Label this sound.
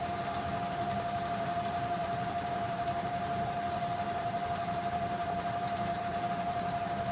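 metal lathe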